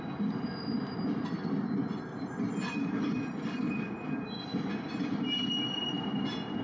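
CN freight train rolling through a track junction: a steady, rhythmic rumble of wheels on rail, with wheel flanges squealing at several high pitches, the longest and loudest about five and a half seconds in, and a few sharp clanks.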